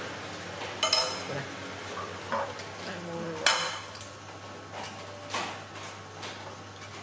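Cutlery and ceramic plates clinking and scraping on a table, with sharp clinks about half a second in and a louder one near the middle.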